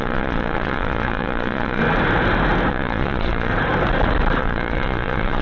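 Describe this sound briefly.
Steady, loud road and engine noise of a moving minivan, heard from inside the cabin.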